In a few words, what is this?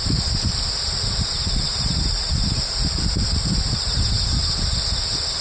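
insects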